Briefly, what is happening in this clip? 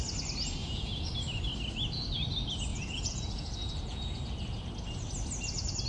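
Spring birdsong.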